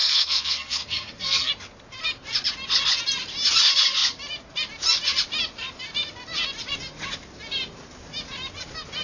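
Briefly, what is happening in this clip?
A flock of zebra finches calling: many short, nasal beeping calls overlapping in busy bursts, with brief lulls.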